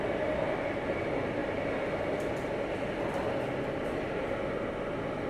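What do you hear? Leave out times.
Underground metro train running between stations, heard inside the passenger carriage: a steady rumble of wheels and running gear with a humming motor tone that drifts slowly up and down in pitch.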